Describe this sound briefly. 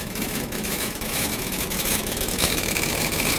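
Front-load washer drain pump running with a foreign object caught in the pump body: a loud, rapid rattling and grinding over a high whine.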